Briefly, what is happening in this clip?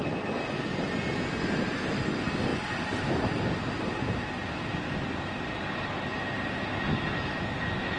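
Airbus A320-232's two IAE V2500 turbofans at takeoff thrust.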